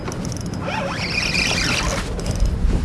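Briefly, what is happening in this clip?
Spinning reel being cranked, a light mechanical whirring and clicking over a steady low rumble.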